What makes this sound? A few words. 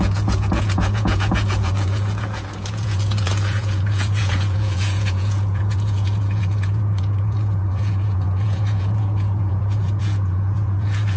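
bread cutting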